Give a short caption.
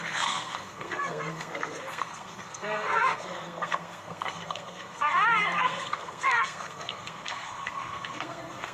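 Newborn puppies crying in thin, high, wavering squeals.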